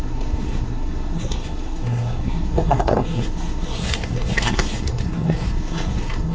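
Handling of a fabric-covered junk journal as it is set down and opened: soft rustling, scrapes and a few light knocks, over a steady low hum.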